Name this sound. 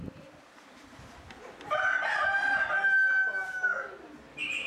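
rooster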